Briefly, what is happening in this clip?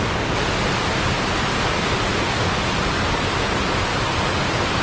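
Rushing water of a rocky mountain stream spilling over small cascades: a steady, unbroken rush.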